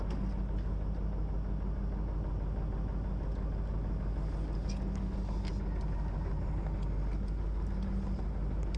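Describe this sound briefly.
Fishing boat's engine running with a steady low drone, and a few light clicks over it.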